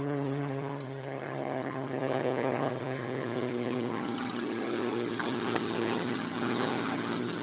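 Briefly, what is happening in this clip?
An engine running steadily.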